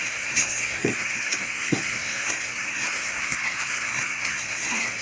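Clear plastic book-cover film crinkling and rustling as it is pressed and smoothed onto a notebook, with a few sharp crackles near the start, over a steady high hiss.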